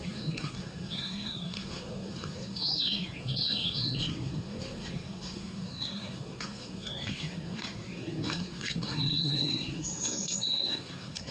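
Woodland birds singing and chirping, with many short, clear whistled notes, and crunching footsteps on a dirt path.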